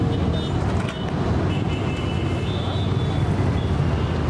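Busy roadside ambience: a steady rumble of traffic with people talking in the background. Short high-pitched tones come and go, and there are a few clicks about a second in.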